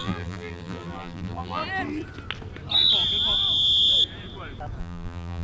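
Players shouting on a flag football field. About two and a half seconds in, a single loud, steady whistle blast lasts a little over a second and is the loudest sound.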